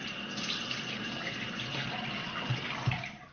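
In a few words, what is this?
faucet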